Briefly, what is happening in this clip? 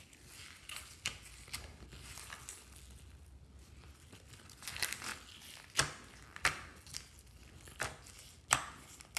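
Hands kneading and pressing glossy white slime mixed with foam beads, giving sharp crackling pops and clicks.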